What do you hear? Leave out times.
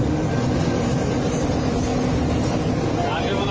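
Steady drone of a mobile crane's engine and road noise heard inside the cab while driving at highway speed. Early on, a run of about six short, high-pitched tones.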